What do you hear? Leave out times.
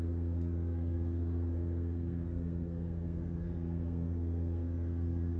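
Steady engine drone inside an airliner cabin in flight: a loud, unchanging low hum with a few steady tones above it.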